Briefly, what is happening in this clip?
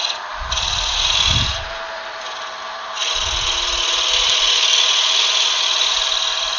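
Wood lathe spinning a small wooden blank while a turning tool cuts into it.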